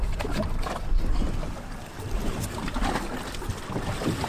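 Wind rumbling over the microphone out on open water, with a few scattered light knocks and clicks from frozen stingray bait being handled on a cutting board.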